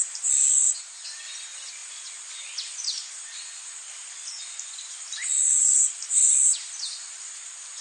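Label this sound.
insects and birds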